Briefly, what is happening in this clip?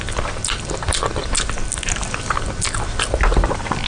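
Close-up eating sounds of a whole chicken curry with rice eaten by hand: chewing and biting, and chicken meat being torn apart, heard as a steady run of sharp, irregular clicks.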